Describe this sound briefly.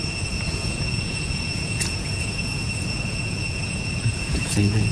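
Steady insect chorus in the undergrowth, several high even pitches held throughout.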